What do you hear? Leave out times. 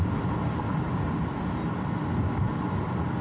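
Steady road noise inside a moving car: tyres and engine running at an even cruising speed, a low rumble with a few faint light ticks above it.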